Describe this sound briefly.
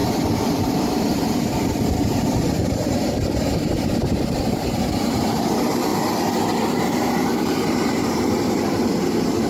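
Small model turbojet engine running with a steady, loud rush and whine.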